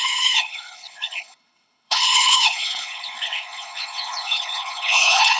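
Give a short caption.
Parrot calls.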